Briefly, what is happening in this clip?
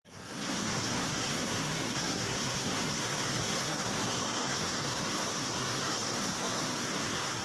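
Fast river water rushing and churning white over rocks by a waterfall.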